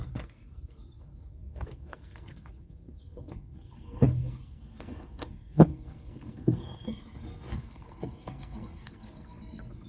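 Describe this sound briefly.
Scattered clunks and knocks from a plastic jerry can being handled while diesel is poured into a skid-steer loader's fuel tank.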